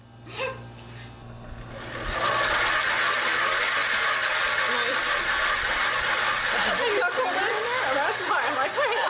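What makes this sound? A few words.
spinner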